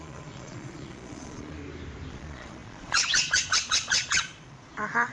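Monk parakeet squawking: a rapid run of about seven sharp, loud screeches about two and a half seconds in, lasting about a second and a half.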